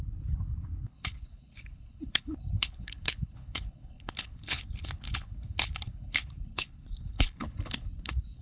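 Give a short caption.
Dry driftwood and sticks being snapped and broken by hand.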